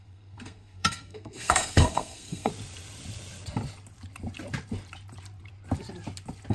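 Raw chicken pieces being mixed by hand in beaten egg in a stainless steel bowl: wet squelching with irregular small clicks against the metal. A few louder knocks of bowl against bowl come about a half to one and a half seconds in.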